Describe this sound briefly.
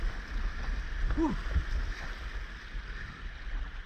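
Rushing whitewater of a spring-high river streaming around a kayak's bow, a steady wash of water noise over a low rumble. Three short calls that rise and fall in pitch cut through.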